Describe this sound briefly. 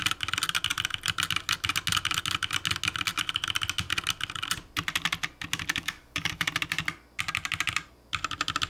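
Typing on a HyperX Alloy Origins 60 mechanical keyboard with linear HyperX Red switches and double-shot PBT keycaps.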